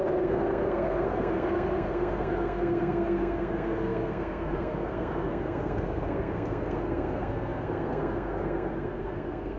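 Singapore MRT Circle Line train heard from inside the carriage as it slows into a station: the running noise of wheels on rails and the motors grows steadily quieter, and near the end a faint motor whine falls in pitch as the train brakes.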